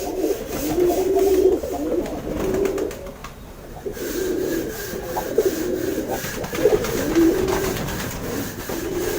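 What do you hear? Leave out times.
Several domestic pigeons cooing in their loft: low, warbling coos overlapping one after another with short gaps.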